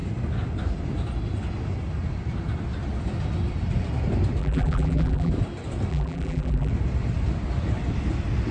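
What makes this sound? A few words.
freight train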